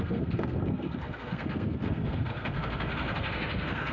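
Fishing boat's engine running steadily, with a fast, rough low rumble.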